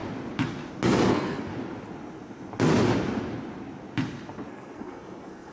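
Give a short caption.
A 140-shot compound firework cake firing.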